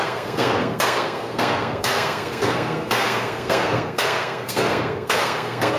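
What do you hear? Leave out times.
Mallet striking a steel repair panel on a Ford Cortina Mk3's front end, knocking it into line. A few spaced blows come first.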